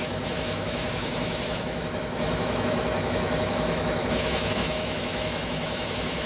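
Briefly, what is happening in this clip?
Kinki compressed-air spray gun blowing in three blasts of hiss.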